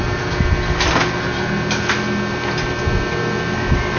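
Cables being handled around a metal amplifier case: scattered light clicks and knocks over a steady low hum.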